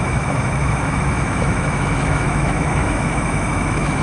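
Steady low background rumble with a faint, constant high-pitched whine running through it.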